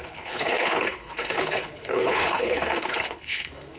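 Plastic toy trucks pushed and dragged over stone paving, their wheels and bodies rattling and scraping in two bursts of about a second each.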